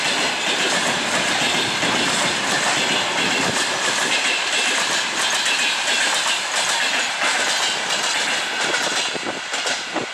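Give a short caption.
Passenger train hauled by an EP1M AC electric locomotive passing close by. The sound swells as the locomotive arrives.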